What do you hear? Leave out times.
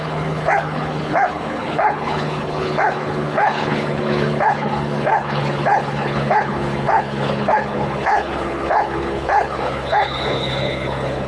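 German Shepherd barking at the protection helper while guarding him after releasing the bite sleeve.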